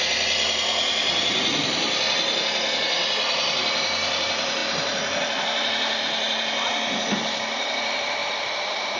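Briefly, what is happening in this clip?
Electric drive motor and gearbox of a radio-controlled 6x6 tipper truck whining as it drives, the pitch rising and falling with its speed. A low steady hum runs underneath for much of the time and fades out in the later part.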